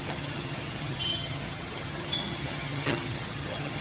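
Steady street traffic rumble, with a few sharp metallic clinks of steel utensils and pots, the loudest a little past halfway.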